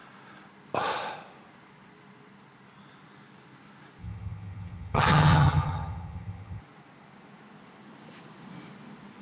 Breathing Sighs
Sigh, Breathing, Groaning